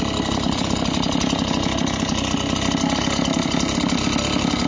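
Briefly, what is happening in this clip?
Zenoah EBZ8550 backpack blower's 75.6 cc two-stroke engine idling steadily.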